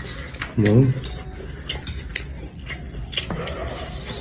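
Forks and spoons clicking and scraping on plates while two people eat chow mein, with noodle slurping. A short voiced sound comes about a second in.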